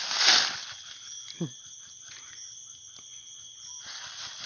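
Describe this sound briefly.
A steady high-pitched night insect chorus.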